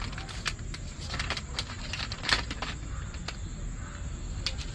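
Steady high-pitched chirring of insects, with scattered clicks and crinkles of a plastic wet-wipes packet being handled.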